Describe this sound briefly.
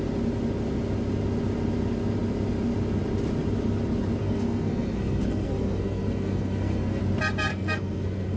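Old Mercedes-Benz truck's diesel engine running steadily at cruising speed, heard from inside the cab.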